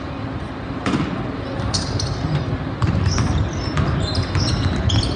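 A basketball being dribbled on a gym floor: four bounces about a second apart, with voices in the background.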